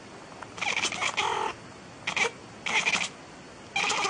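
A cat making several short calls in quick bursts, about a second in and again between two and three seconds in, one of them ending in a short pitched meow.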